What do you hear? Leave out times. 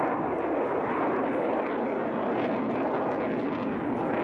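Jet engine noise from a Sukhoi T-50 (PAK-FA) prototype fighter in flight: a loud, steady rumbling rush from its twin AL-41F1 afterburning turbofans as it manoeuvres overhead.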